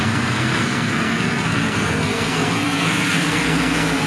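Race car engines running at speed on a dirt oval, a steady loud drone with a broad rush of noise behind it.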